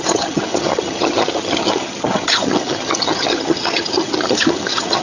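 Close-up mouth sounds of a person chewing a mouthful of rice and chicken with the lips apart: irregular wet smacks and small clicks, with a few sharper clicks. Fingers pull apart a piece of sauced cooked chicken.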